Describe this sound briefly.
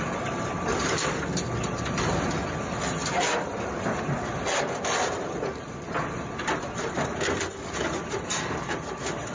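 Twin-shaft shredder's hooked steel cutters tearing into a rusty steel cargo tricycle: a continuous grinding crunch broken by irregular snaps and metal clanks as the frame and sheet-metal bed are pulled into the blades.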